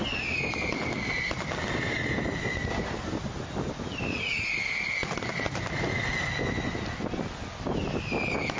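Fireworks: three whistling shells rise, each giving a long whistle that falls in pitch, about four seconds apart. Sharp bangs and crackles sound between the whistles.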